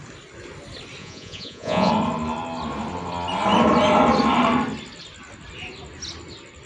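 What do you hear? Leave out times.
Dairy cattle mooing, several calls.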